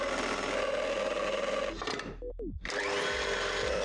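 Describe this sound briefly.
KitchenAid Heavy Duty stand mixer motor running steadily.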